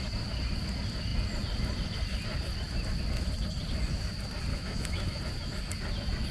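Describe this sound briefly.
Outdoor ambience: a steady, high insect drone over a low rumble.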